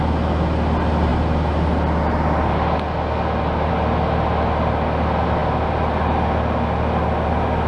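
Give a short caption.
Light aircraft's piston engine and propeller droning steadily in the cabin in flight, a constant low hum with a wash of wind and engine noise over it.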